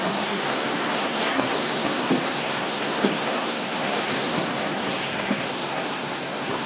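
Muddy floodwater rushing down a flooded street: a steady, unbroken noise of fast-flowing water.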